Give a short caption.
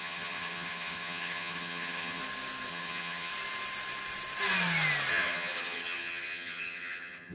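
Electric power tool motor running at speed, with louder stretches where it bears into the work.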